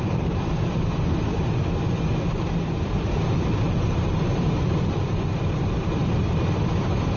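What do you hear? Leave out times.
Steady low drone inside the cab of a 1979 Dodge D300 pickup cruising at speed: wind and road noise over its 360 V8, whose engine note is hardly heard at this speed.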